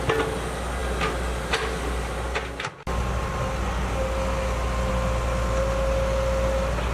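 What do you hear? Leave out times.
Crawler excavator's diesel engine running steadily under working load, with a hydraulic whine that comes and goes as the boom and bucket move, and occasional knocks of the bucket digging and dumping soil into a dump truck.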